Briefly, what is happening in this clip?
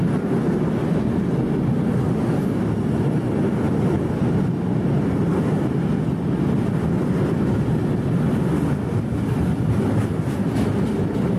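Freight train of covered hopper wagons rolling past close by: a steady, loud rumble of steel wheels on the rails, with occasional clacks.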